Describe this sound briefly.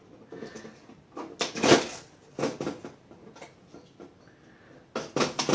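A screwdriver and small metal parts clicking and knocking against the sheet-metal chassis of an IBM pSeries server while connector cards are pried out.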